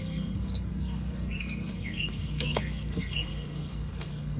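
Outdoor ambience: small birds chirping over a steady low hum, with a few light clicks from the piston and its rings being handled, about two and a half and four seconds in.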